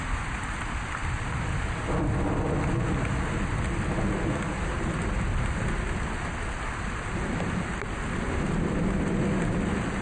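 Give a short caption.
Steady rain during a thunderstorm.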